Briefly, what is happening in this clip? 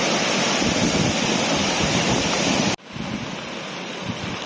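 Flood-swollen river rushing over rapids, a loud steady white-water rush.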